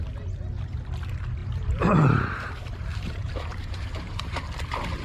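Hooked fish splashing at the water's surface beside the rocks as it is reeled in, over a steady low rumble of wind and water. A brief loud sound falling in pitch stands out about one and a half seconds in.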